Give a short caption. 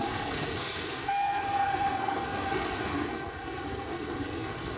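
Passenger train rushing past close by with a loud rolling roar.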